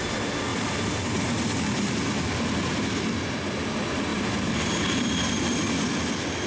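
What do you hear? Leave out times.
EC 216 Eurocity passenger train rolling past at close range: a steady, loud rumble of wheels on rail.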